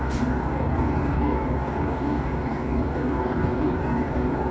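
Cabin running sound of a Sanriku Railway 36-700 series diesel railcar under way: a steady engine drone and wheel-on-rail noise, with one brief click about a third of a second in.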